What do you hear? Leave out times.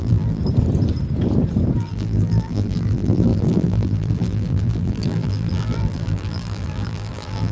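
Hoofbeats of a team of two Percheron draft horses walking on a gravel drive.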